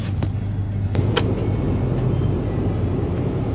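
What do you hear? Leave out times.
Steady low hum of a shop's refrigerated display cases and general store ambience, with a few short crinkles and clicks from plastic-wrapped goods being handled.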